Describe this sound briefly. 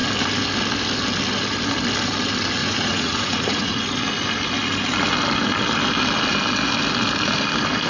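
Aquarium running: a steady fizzing hiss of water and air bubbles from the filter or aeration, over a low electric hum from the pump. The hiss gets louder and softer a few times.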